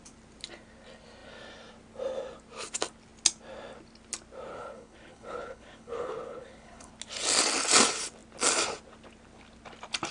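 A person slurping spicy ramyeon noodles into the mouth in three loud noisy pulls in the second half, with quieter chewing and small clicks before them.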